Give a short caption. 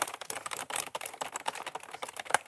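Fast typing on a computer keyboard.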